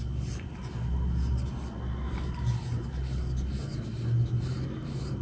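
Cotton thread rubbing and rustling in irregular soft strokes as it is wound around a wooden skewer to cover a crocheted flower's stem, over a low steady hum.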